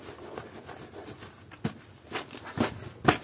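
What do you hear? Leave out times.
Hands kneading and squeezing a foam-soaked plush toy: soft wet squelching and rubbing of thick soap suds, with small pops.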